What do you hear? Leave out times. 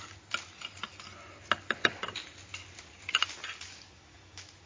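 Metal spoon stirring in a small clay bowl, clinking rapidly against its sides.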